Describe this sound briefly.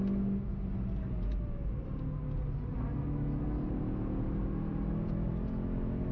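VW Golf 7.5 GTI TCR's turbocharged 2.0-litre four-cylinder engine pulling hard, heard from inside the cabin with tyre and road rumble.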